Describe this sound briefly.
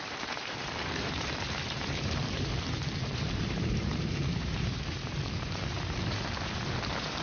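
Heavy rain pouring steadily on a concrete lane and the surrounding walls and roofs, an even, unbroken hiss.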